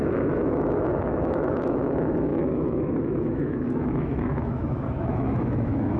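Saab 37 Viggen jet fighter's Volvo RM8 turbofan engine, a loud, steady jet roar from the aircraft in its display flight, easing slightly about five seconds in and then building again.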